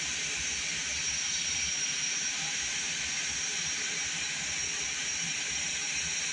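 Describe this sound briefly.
Airbus A320 jet engines running during pushback: a steady high whine and hiss over the low rumble of the towing tractor's engine.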